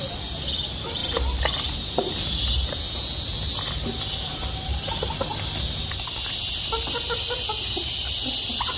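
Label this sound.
insects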